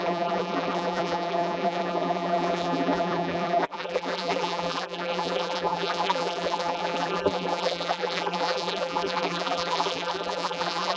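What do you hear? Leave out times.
Waterfall water rushing steadily, an even, loud wash of falling water.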